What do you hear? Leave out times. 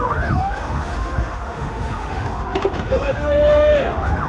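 A siren sounding over steady background noise.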